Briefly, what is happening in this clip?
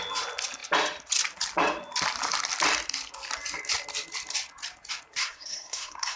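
Hand trigger spray bottle squirting a series of short sprays onto a plastic courier bag, with the plastic bag crinkling as it is handled.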